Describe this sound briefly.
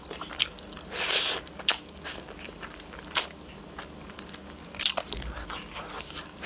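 A man biting and chewing fried chicken innards with rice, eaten by hand: wet chewing and crunching, with a continual run of sharp mouth clicks and a few longer noisy swishes.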